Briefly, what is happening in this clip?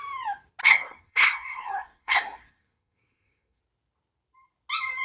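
Three-week-old Samoyed puppies giving short, high-pitched cries, many falling in pitch. They come in clusters.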